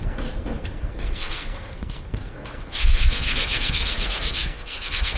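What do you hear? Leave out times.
Sandpaper rubbed by hand in quick back-and-forth strokes over a primed metal car dash, cutting back the primer and its guide coat.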